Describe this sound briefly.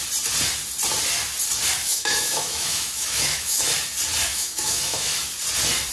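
Dry puffed rice being stirred and turned with a wooden spatula in a metal kadai as it toasts on medium heat: a continuous rustling scrape of the grains against the pan.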